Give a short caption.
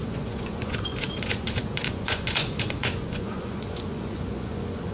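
Scattered light clicks and taps of a small Phillips screwdriver and metal screws as the battery screws come out of a laptop's base, some in quick runs of several clicks, over a faint steady hum.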